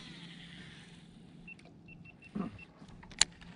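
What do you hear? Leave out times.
Low steady hum of a small electric motor.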